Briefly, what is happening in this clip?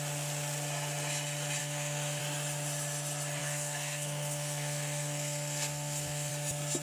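A power tool running steadily: an even motor hum under a hissing, scratching noise.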